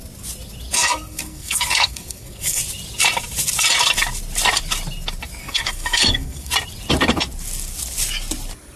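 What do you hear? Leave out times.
Hydraulic floor jack being pumped by its long handle to lift a vehicle: scattered sharp metal clanks and clicks from the handle and jack.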